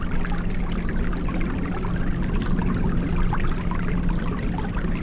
Keifer Creek, Ballwin, Missouri, USA - Keifer Creek
Environmental recording at this bend in Keifer Creek. Creek named for the Keefer family. Recording includes distant construction equipment sounds from Kiefer Creek Road.
Missouri, United States, January 2022